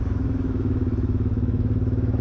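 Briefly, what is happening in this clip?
Yamaha Raptor 350 quad bike's single-cylinder four-stroke engine running steadily as it is ridden along, its note dropping away briefly several times between steady stretches.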